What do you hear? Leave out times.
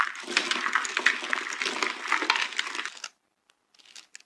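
Dry, brittle soap flakes and shards crushed and crumbled between the hands: a dense crunching and crinkling that comes in several stretches, split by short breaks.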